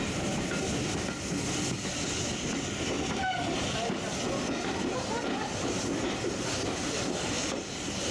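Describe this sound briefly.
Steam-hauled train running, heard from the carriages behind GWR Manor class 4-6-0 locomotive 7828 Norton Manor, with continuous wheel and rail clatter.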